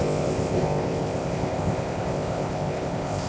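MTR South Island Line S-Train running steadily between stations, heard inside the passenger car as an even rumble of wheels and running gear. A faint higher hiss begins to rise near the end.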